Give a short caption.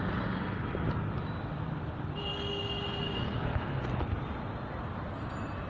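Road traffic on a busy city street: the steady running of passing vehicle engines.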